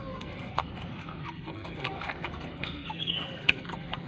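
Close chewing and lip-smacking of a man eating fried fish and rice by hand: a string of small, irregular wet clicks over a low steady background.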